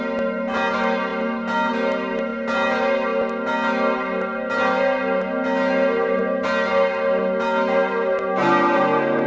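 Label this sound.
church bell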